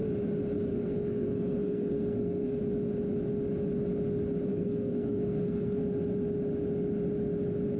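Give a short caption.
Freewing A-10 RC jet's twin electric ducted fans running steadily in flight, a loud whine over heavy air rush, heard from the onboard cockpit camera.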